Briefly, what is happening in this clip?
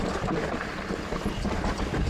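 Wind buffeting the camera microphone during a mountain bike ride, over the bike's rattle and tyre noise on a rocky trail.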